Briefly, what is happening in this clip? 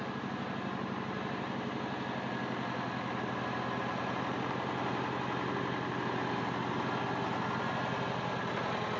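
Thwaites Tusker tractor-backhoe engine running loud and steady as the machine drives along.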